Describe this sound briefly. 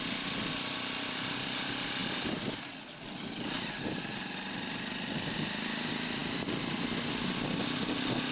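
Vehicle engine running while driving along a street, with road and wind noise.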